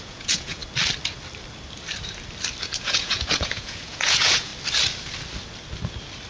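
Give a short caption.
Raccoon foraging on the forest floor, its feet and nose stirring dry leaf litter.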